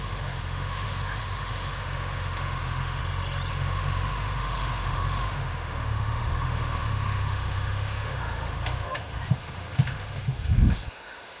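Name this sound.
tractor engine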